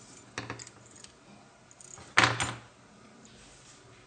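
Small brass padlock cylinder parts and a key clinking in the hands: a few light metallic clicks, then a louder sharp clink with a brief ring a little over two seconds in.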